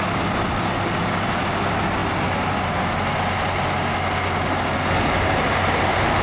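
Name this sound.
bulldozer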